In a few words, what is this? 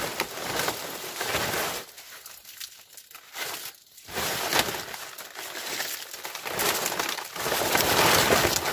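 rustling foliage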